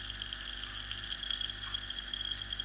Sound effects > Natural elements and explosions
Fizzy Drink Bubbling – Rough Ambient Snippet
This ambient snippet features the bubbling sound of a fizzy drink, recorded on an older mobile phone. The lo-fi quality gives it a raw, organic texture, suitable for layering or adding subtle background ambiance to your projects.
sound-design, soda, ambient